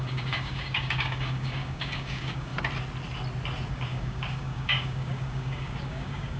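Light clicks and taps of metal solar panel frames being handled and set onto metal mounting rails, with two sharper clicks about half a second in and about four and a half seconds in, over a steady low hum.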